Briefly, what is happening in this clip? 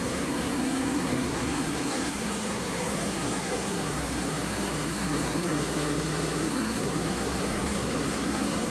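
Engine of a Hud-Son HFE30 Homesteader portable band sawmill running steadily under load while its band blade saws through a hard maple log.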